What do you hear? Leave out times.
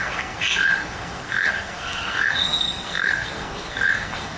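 Keel-billed toucan calling.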